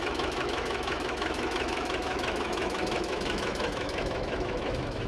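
Old two-cylinder marine diesel running steadily with a rapid, even knocking beat, just after a decompressor start while its oil pressure comes up.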